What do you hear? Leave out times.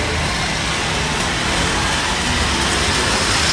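Steady road traffic noise of a city street, cars going by.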